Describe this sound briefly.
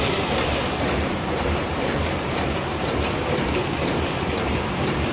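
Shiki PC-4530 flatbed label printing press running, a steady dense mechanical clatter.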